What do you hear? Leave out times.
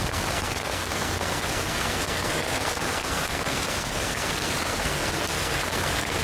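Rain falling steadily in a downpour, splashing on wet pavement, grass and a shelter roof.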